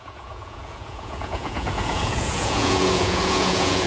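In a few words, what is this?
train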